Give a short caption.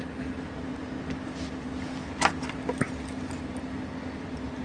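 A handful of light metal clicks from steel tweezers and tiny parts on a Seiko 6138 chronograph watch movement.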